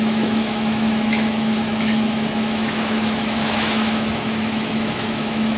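Steady low hum of running laboratory equipment, with a faint click about one and a half seconds in and a soft rustle near four seconds from gloved hands handling a reagent bottle and test tube.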